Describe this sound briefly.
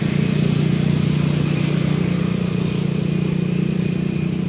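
A motor vehicle's engine running steadily.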